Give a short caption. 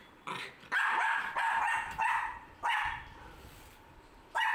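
Pomeranian dogs barking in repeated volleys of short, sharp barks, a territorial outburst at a dog outside.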